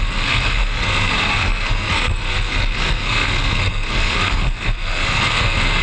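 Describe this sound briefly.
Offshore powerboat running steadily at speed: its engine drone is mixed with heavy wind buffeting on the deck-mounted microphone, which flickers rapidly in level.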